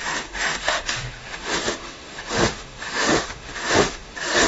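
Felt being pushed into grooves cut in a polystyrene foam pumpkin with a thin tool: a faint series of short scratchy scrapes, a little under one a second.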